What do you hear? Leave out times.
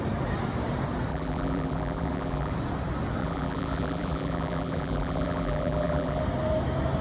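Hokuso Railway 9800 series electric train pulling away from a platform: after a steady low rumble.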